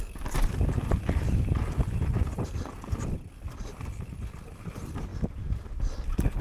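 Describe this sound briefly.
Mountain bike descending a bumpy dirt forest trail at speed: tyres rolling over dirt, roots and dry leaves.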